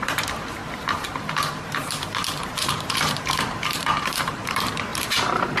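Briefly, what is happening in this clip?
Small screwdriver turning out screws from a plastic toy car's base.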